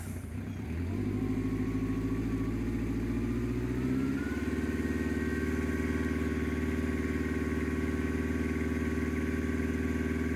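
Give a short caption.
1985 Honda Nighthawk motorcycle engine cold-started on choke.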